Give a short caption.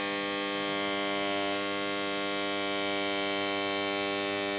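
Induction bearing heater humming loudly, a steady electrical buzz with many overtones, as it heats a Cat C15 crankshaft gear toward a 215-degree setting for fitting.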